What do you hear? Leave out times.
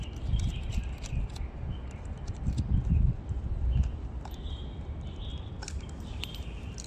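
Small clicks and light rattles of battery-analyzer test leads and clip clamps being handled, with short faint chirps now and then.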